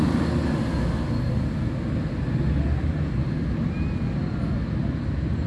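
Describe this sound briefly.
Steady low outdoor background rumble with no clear distinct events, of the kind made by distant traffic or wind on the microphone.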